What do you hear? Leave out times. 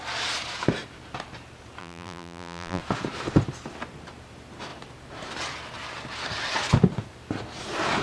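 Paper-and-card pop-up book being handled: pages turned and folded, the pop-up pieces rustling and scraping, with several sharp knocks as the book is moved and closed.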